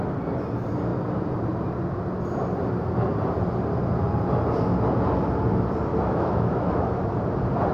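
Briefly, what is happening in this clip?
MTR M-Train electric multiple unit pulling out of the station, its motor whine rising in pitch as it picks up speed, over a growing rumble of wheels on rail.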